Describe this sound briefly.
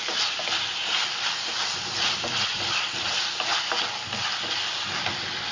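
Chopped tomato and onion sizzling in oil in a clay pot, stirred and scraped with a wooden spatula in quick repeated strokes over a steady frying hiss.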